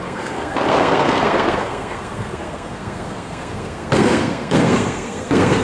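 Aerial fireworks going off. A crackling rush comes about half a second in, then five sharp bangs in quick succession from about three and a half seconds in, each trailing off.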